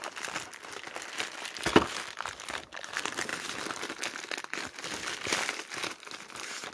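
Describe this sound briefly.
Plastic parcel packaging crinkling and rustling as it is handled and pulled open by hand, with a couple of louder crackles.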